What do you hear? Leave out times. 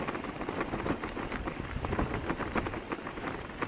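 Loaded touring bicycle rolling over a rough dirt track: a steady rumble of tyres on the ground with a constant patter of small knocks and rattles from the bike.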